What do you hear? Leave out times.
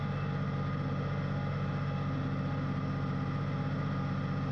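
Farm tractor engine running steadily under load as it pulls a three-point mounted moldboard plow through the soil.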